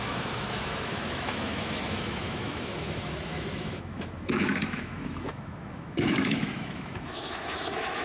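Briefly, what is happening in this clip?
Five sharp bangs of riot-control weapons being fired, each with a short echo.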